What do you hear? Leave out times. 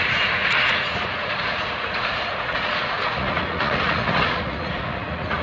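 Kansas City Southern double-stack intermodal freight train rolling past close by, a loud, steady rumble of well cars on the rail.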